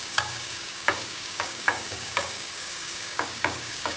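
Spatula tapping and scraping in a nonstick pan, about ten short, sharp taps, as a jackfruit-seed and coconut stir-fry is patted down flat, over the steady sizzle of the mixture frying.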